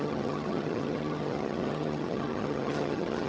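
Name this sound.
racing car engine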